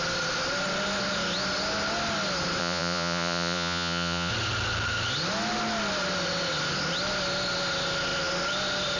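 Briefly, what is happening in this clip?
Electric motors of a small RC aircraft whining loudly close to its onboard camera, the pitch wavering up and down with the throttle over a rush of wind noise.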